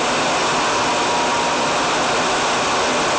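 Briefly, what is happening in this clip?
Steady rushing noise of a jet fighter in flight, air and engine heard from inside the cockpit.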